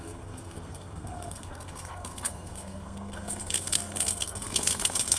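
Basset hounds moving about on packed dirt. A quick run of light clicks and rattles starts about three and a half seconds in and lasts about two seconds.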